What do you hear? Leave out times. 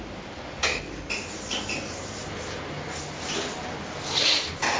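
KONE hydraulic elevator.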